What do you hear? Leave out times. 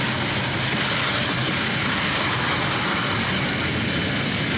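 Diesel-electric locomotive working under heavy power, a steady deep engine drone.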